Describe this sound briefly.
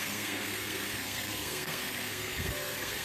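High-pressure water jet from a pressure-washer lance blasting a boat's hull, a steady hiss of spray with a steady low hum underneath. The jet is stripping marine growth and barnacles off the antifouled hull.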